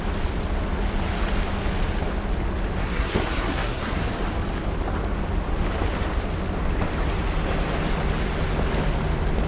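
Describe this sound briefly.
Low, steady engine drone of a passing oil/chemical tanker, a deep rumble with a steady hum over it.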